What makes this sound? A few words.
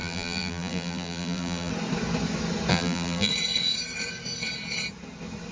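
bench grinder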